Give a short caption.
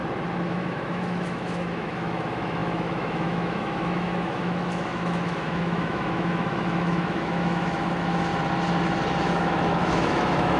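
Diesel locomotive engine running steadily, growing louder throughout as it draws nearer.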